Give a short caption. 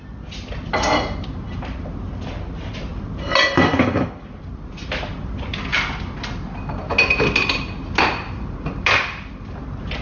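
Dishes and kitchen utensils clinking and knocking, a dozen or so sharp separate hits.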